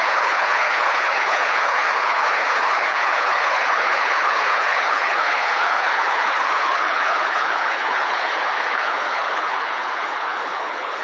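River rapids rushing over rocks, a steady rush of water that eases a little near the end.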